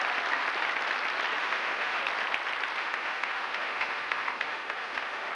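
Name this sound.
applause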